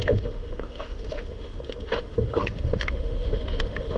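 Underwater sound through a submerged action camera: a muffled low rumble with a steady hum and many scattered clicks and pops.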